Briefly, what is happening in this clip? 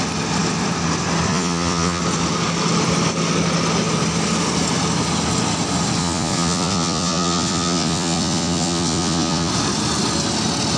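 Yanmar rice combine harvester running steadily while it cuts and threshes a rice crop, its engine and threshing machinery making a continuous mechanical drone with a low hum.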